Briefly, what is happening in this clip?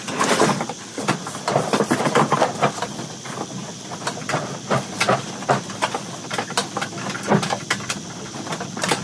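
Bedding being handled: a blanket, pillow and duvet rustling and being shaken and set down, with many soft irregular taps and knocks.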